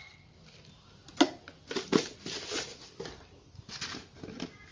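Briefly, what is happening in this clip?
Handling noise of plastic seasoning jars and a spoon.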